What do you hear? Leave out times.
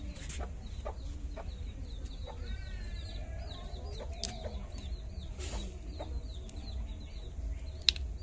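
Hens clucking softly in the background over faint scraping of a sickle blade across goat-leg hide, with three sharp clicks.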